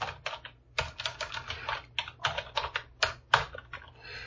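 Typing on a computer keyboard: an uneven run of quick key clicks, with a short pause about half a second in.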